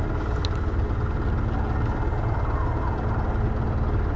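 Catamaran's engine running steadily while motoring, a low even rumble.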